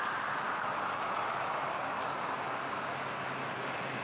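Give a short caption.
Street traffic: motor vehicle engines running close by, their pitch wavering up and down over road noise.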